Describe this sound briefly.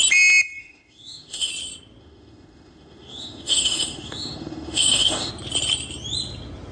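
Shikra calling in bursts of short, shrill, high-pitched notes, each with a quick upward inflection, with brief pauses between the bursts.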